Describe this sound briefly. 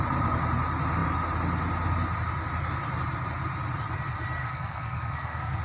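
Truck engines running, a steady low rumble as loaded cargo trucks crawl along a muddy dirt road.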